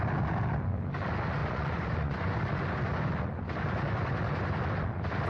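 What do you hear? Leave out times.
Aircraft cannon and machine-gun fire in long rapid bursts over a steady low engine drone, as strike aircraft strafe shipping.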